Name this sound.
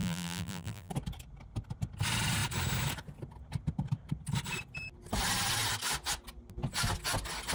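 power driver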